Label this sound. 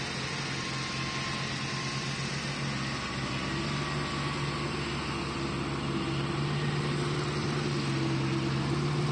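engine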